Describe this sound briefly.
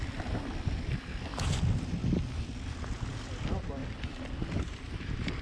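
Wind buffeting the microphone and tyres rumbling over a dirt trail as a mountain bike descends at speed, with a few sharp clicks scattered through.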